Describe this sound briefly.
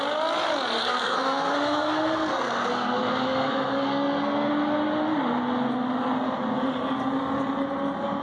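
Nissan GT-R (R35) accelerating flat out down a drag strip, its twin-turbo V6 climbing in pitch and dropping back at each upshift, several shifts in a row.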